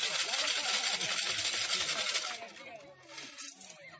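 Coins rattling in a small metal tin shaken hard and fast, a dense metallic rattle that stops about two and a half seconds in, followed by a few lighter clinks.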